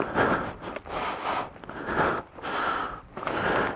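A man breathing hard and close to the microphone, in even, noisy breaths, about five in four seconds.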